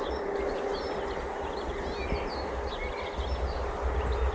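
Oscillating garden sprinkler spraying water with a steady hiss, with birds chirping throughout. Wind rumbles on the microphone, growing stronger over the last couple of seconds.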